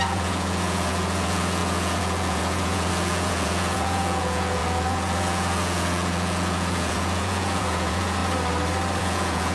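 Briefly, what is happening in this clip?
International Harvester Hydrostatic tractor engine running steadily at working speed while its front-end loader carries composted manure. A thin, faint whine wavers a little in pitch above the engine note.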